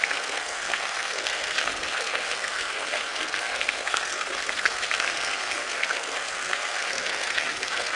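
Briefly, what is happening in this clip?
Aquarium bubble sound: a steady, dense stream of many small bubbles rising and popping, without a break.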